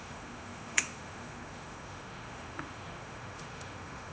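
A few sharp, isolated clicks from steel staples being prised out of the centre console with a pointed awl and dropped onto a wooden bench: a faint one at the start, the loudest about a second in, and a softer one about halfway through.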